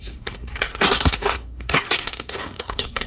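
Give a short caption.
Thick, glossy slime being squished, folded and stretched by hand, giving clusters of sticky clicks and pops in three spells, quieter in between.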